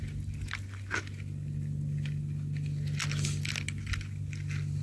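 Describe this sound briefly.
Small clicks and crinkling of fishing tackle being handled: a steel leader and hooks picked out of a plastic tackle box, over a steady low hum.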